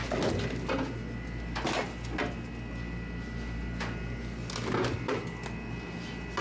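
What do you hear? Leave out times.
Refrigerator being opened and its contents handled.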